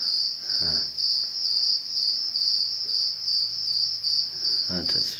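Crickets chirping: a steady, high, evenly pulsing chirp that keeps on without a break.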